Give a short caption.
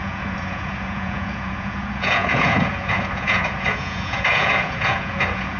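Kobelco SK200 excavator's diesel engine running steadily as its grab handles logs, with sudden wooden knocks and clatters of logs striking each other and the truck's load.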